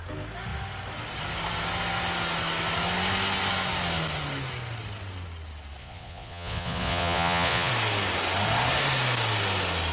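Car engine revved up and allowed to fall back twice, its pitch climbing and dropping with a loud rush at each peak. The second rev wavers in a quick double blip before it falls back toward idle.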